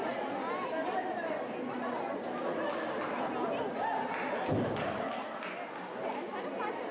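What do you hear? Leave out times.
Spectators chattering in a large gym hall.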